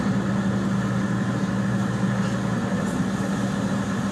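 Tour boat's engine running steadily, a low hum heard on deck; a deeper tone under it drops away about two and a half seconds in.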